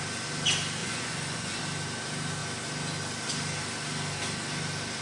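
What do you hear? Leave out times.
Vacuum RF roller body-contouring machine running.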